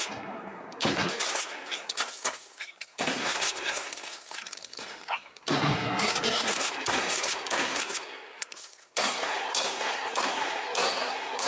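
Gunfire at an outdoor range: quick strings of shots from a rifle, a pump-action shotgun and a semi-automatic pistol, each shot followed by echo. Several short strings are cut abruptly one after another.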